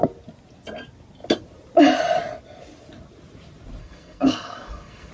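A boy making short wordless vocal noises, the loudest about one and a half seconds in and another near the end, after a few light knocks.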